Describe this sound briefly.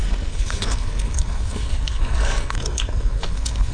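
Close-miked biting and chewing into small marinated crabs: the shells crunch and crackle between the teeth in irregular bursts, with wet chewing in between, over a steady low hum.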